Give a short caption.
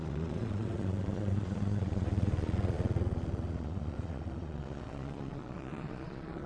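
AH-64 Apache attack helicopter flying overhead, its rotor and engines a steady low beat.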